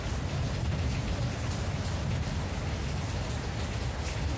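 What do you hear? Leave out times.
Heavy rain drumming on a tin roof in a steady patter of drops.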